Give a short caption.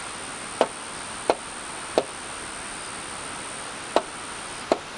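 Wooden mallet knocking on timber frame beams.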